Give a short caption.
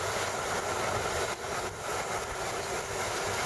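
Long freight train of bulk hopper wagons behind an electric locomotive passing close by, opening on the last of a horn blast.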